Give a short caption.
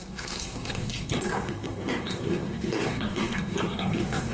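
Close-miked eating sounds: biting and chewing batter-fried chicken wings, a run of irregular mouth clicks, smacks and crunches.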